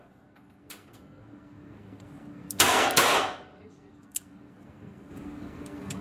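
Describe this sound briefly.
Enfield No.2 Mk.1 revolver firing .380/200 rounds.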